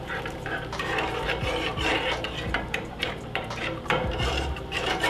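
A metal spoon stirring a saucepan of milk and farina, a steady run of small clinks and scrapes against the sides and bottom of the enamelled pot.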